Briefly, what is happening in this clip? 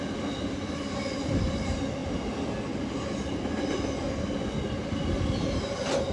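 A Qube diesel freight train passing close by.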